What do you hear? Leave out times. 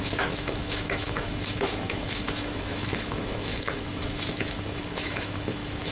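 Wet hands squishing and patting raw beef mince between the palms, shaping chapli kabab patties.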